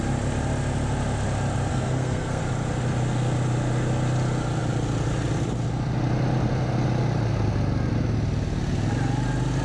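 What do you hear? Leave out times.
ATV engine running at trail speed, a steady hum whose pitch rises and falls a little with the throttle.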